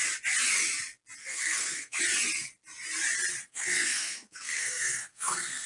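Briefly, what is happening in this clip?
Sticky lint roller rolled back and forth over a felt mat.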